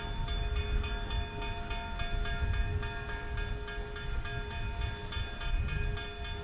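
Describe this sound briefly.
Former Canadian National steam locomotive 2141, built in 1912 by the Canadian Locomotive Company, rolling slowly up to the platform.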